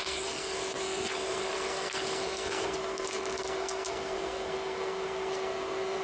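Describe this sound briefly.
TIG welder arc striking a short tack weld on steel plate.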